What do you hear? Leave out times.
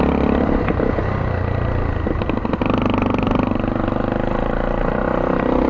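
A three-wheeler ATV's engine running steadily as it rides along a dirt track.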